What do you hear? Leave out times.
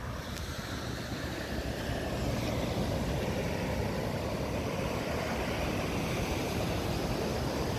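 Ocean surf breaking and washing up the beach, with wind buffeting the microphone.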